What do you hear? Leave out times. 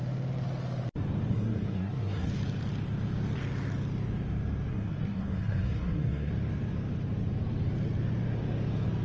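M4A1 Sherman tank driving over soft ground, its Continental R975 nine-cylinder radial engine running with a steady deep drone over the sound of its tracks.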